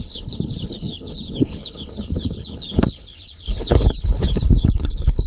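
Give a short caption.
A cardboard shipping box of day-old chicks (White Leghorn, New Hampshire Red and Delaware) peeping constantly: a dense chorus of short, high, falling cheeps.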